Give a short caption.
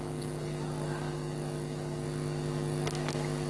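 Steady electrical mains hum from a microphone and sound-system line.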